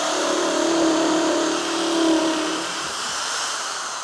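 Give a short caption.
A 30 mm holesaw in a corded electric drill cutting through 12 mm plywood.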